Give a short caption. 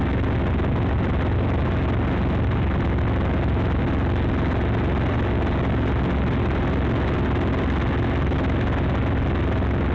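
Light helicopter's engine and main rotor running steadily in the cabin, a loud, unbroken drone with a steady hum underneath and no change in pitch.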